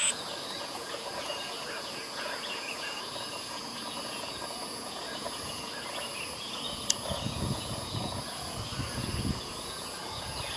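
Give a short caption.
Outdoor nature ambience.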